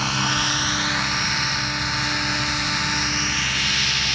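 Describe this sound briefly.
Large nitro-engined RC trick helicopter in flight: a steady high engine whine and rotor buzz whose pitch sweeps up and down as it moves about.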